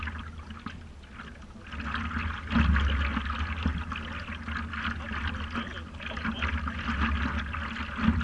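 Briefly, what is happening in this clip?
Water lapping and splashing against the nose of a paddleboard, close to a camera mounted on the board, with a low rumble underneath.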